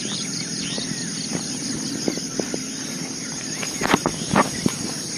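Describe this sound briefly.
Outdoor insect chorus at dusk: crickets keep up a steady, high-pitched, rapidly pulsing trill. A few bird chirps and several sharp clicks and knocks are scattered through it.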